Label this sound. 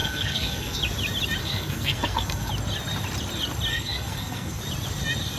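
chicken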